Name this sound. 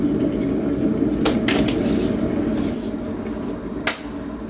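clinks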